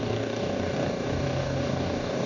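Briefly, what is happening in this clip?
Surfacing machine's rotating cutter head decking a cast-iron small block Chevy engine block, a steady machining noise with sustained whining tones.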